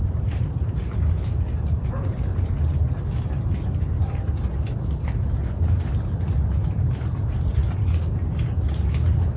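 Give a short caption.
Crickets trilling at night: a steady, unbroken high-pitched chorus, with a low rumble underneath.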